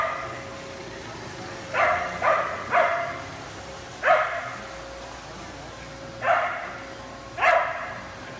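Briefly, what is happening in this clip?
A dog barking over and over in short runs of two to four barks, with a steady hum underneath.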